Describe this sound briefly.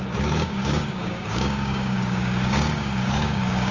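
Diesel pickup truck engine running hard at high revs in a burnout, holding a steady pitch.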